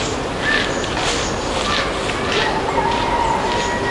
Serralves, Serralves Foundation-Porto, garden ambient
Serralves Foundation garden, porto, people talking, walking, birds, kids
Oporto, Portugal, 13 June 2011